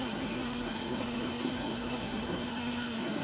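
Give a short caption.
A steady machine hum holding one low tone, over an even hiss, unchanging throughout.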